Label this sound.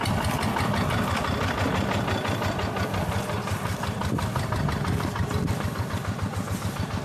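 tractor engine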